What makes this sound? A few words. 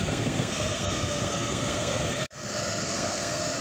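hot-air blower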